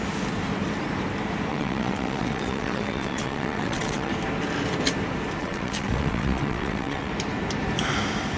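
Steady outdoor background rumble at a football ground, with a few scattered sharp clicks and a brief low thump about six and a half seconds in.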